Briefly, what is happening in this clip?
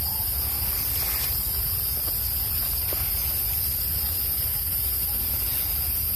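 Steady high-pitched insect drone over a constant low rumble, with a few faint clicks.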